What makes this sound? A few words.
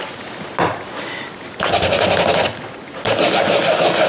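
stamp scrubber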